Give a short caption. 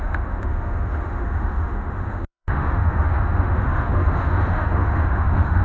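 Coal train cars rolling past, a steady deep rumble and rush of steel wheels on rail.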